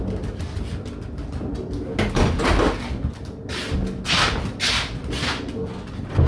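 Whirlpool WFO3P33DLXUK dishwasher running its first rinse: water from the spray arms sloshes and swishes against the door and racks in uneven surges over a faint steady hum, with one heavier thump about six seconds in.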